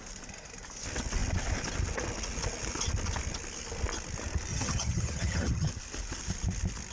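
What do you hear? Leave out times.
Mountain bike descending a rough dirt and rock trail: irregular knocks, clatters and rattles from the tyres, suspension and chain hitting rocks and roots, over a steady rush of wind.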